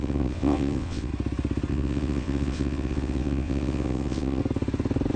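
Yamaha YFZ450R's single-cylinder four-stroke engine running at low revs as the quad rolls off gently, with a short blip of throttle about half a second in. It is a new engine being broken in, ridden easy.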